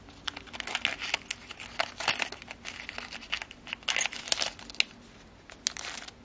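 Small plastic bags rustling and crinkling while small metal charms click and clink against each other as they are handled.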